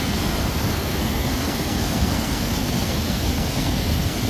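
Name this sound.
rushing noise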